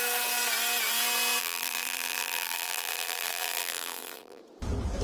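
Corded Skil jigsaw cutting a wooden panel along a curved line: a steady motor whine that dips slightly in pitch about once a second as the blade loads, fading out about four seconds in. A loud knock comes at the very end.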